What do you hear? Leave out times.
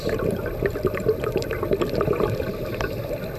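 Underwater sound heard through a GoPro's waterproof housing: a muffled, steady rush of water with faint crackling clicks. Over it comes a scuba diver's regulator breathing.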